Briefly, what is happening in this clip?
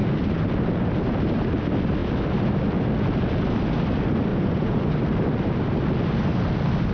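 Freefall wind: a loud, steady rush of air buffeting the microphone of a skydiving camera at terminal speed.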